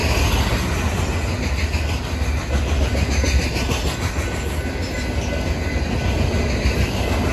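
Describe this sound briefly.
Freight train of loaded open-top hopper cars rolling past close by at steady speed: a continuous loud rumble of wheels on the rails.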